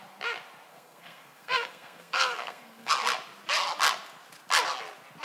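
Grey herons at a nesting colony calling: a run of about nine short, harsh, barking calls, each dropping in pitch, coming one or two a second.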